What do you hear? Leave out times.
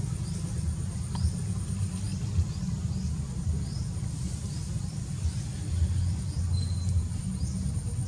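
Outdoor ambience: a steady low rumble under a thin high whine, with faint quick chirps repeating throughout.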